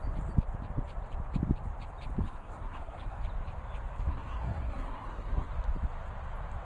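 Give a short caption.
A Doberman and a Bichon Frise playing over a steady low rumble.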